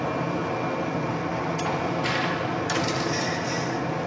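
Steady roar of glassblowing furnace and glory-hole burners. A sharp click comes a little under two seconds in, and two short bursts of hiss follow over the next couple of seconds.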